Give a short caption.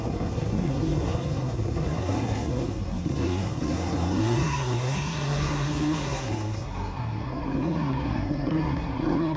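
Dirt bike engine running along a trail, its pitch rising and falling with the throttle.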